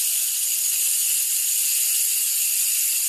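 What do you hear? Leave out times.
Large horizontal band sawmill blade running and cutting through a big log, a steady high-pitched hiss.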